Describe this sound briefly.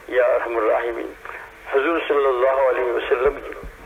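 A man's voice speaking continuously, leading a supplication in Urdu.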